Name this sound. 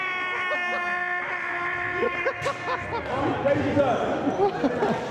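shoe squeak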